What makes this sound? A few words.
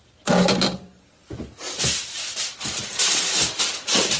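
foil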